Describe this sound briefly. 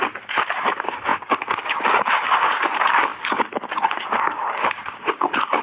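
Shaved ice being bitten and chewed, a dense, continuous run of crisp crunches and crackles.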